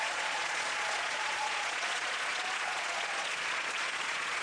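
Steady audience applause: a crowd of people clapping.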